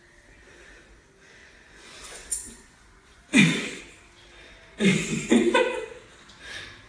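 A woman laughing and breathing hard while squatting with a 41 lb poodle across her shoulders: one loud burst about three and a half seconds in, and a second run of quick laughs about five seconds in.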